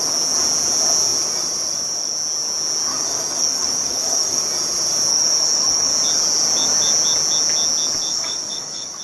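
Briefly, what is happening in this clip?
Insect chorus, crickets: one steady high-pitched trill throughout.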